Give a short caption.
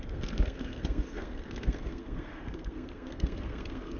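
Santa Cruz mountain bike riding fast down dirt singletrack: steady tyre rolling noise on dirt and stones, with frequent clacks and rattles from the bike over bumps.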